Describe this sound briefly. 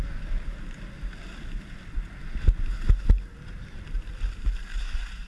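Skis running through deep fresh snow, heard close up: a steady swishing hiss under a constant low rumble with frequent short thumps, the kind of buffeting that wind and the run itself put on a body-worn microphone.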